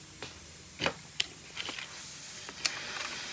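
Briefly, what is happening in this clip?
A few faint clicks and a brief soft rattling hiss as a tape measure is handled and its blade pulled out against the side of a plastic tub.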